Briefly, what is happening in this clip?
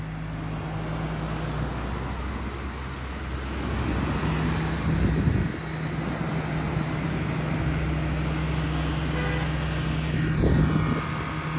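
Motor vehicle engine running and revving under load, easing off and picking up again, with a few sharp knocks.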